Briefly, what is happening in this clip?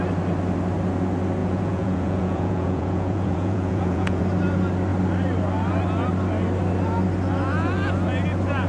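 Borehole drilling rig running steadily with a deep, even hum.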